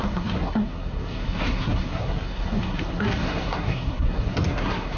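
Wind buffeting the microphone and water moving around a small boat's hull at sea, over a steady low rumble, with scattered short knocks and clicks.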